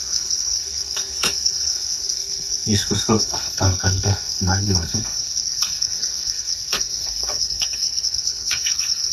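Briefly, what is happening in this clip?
Steady, high-pitched chorus of insects, with a few sharp clicks scattered through it.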